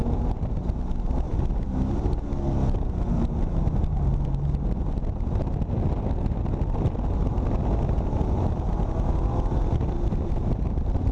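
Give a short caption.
Ford 351 Windsor V8 in a BMW E34 race car, heard from inside the stripped cabin under hard acceleration on track. The revs climb and drop several times through gear changes and braking.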